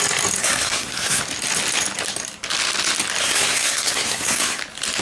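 Clear plastic bag crinkling as it is opened and handled, with scattered sharp clicks of plastic K'nex pieces knocking together.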